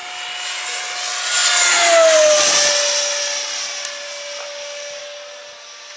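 Electric ducted fan of a FlyFly Mirage 2000 RC jet (a 10-blade Cyclone 70 mm fan on 6S) flying past: a high whine with rushing air. It swells to its loudest about two seconds in, and its pitch drops as the jet goes by, then it fades.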